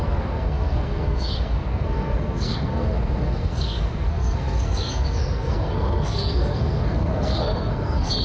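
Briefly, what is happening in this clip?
Jet airliner climbing after takeoff.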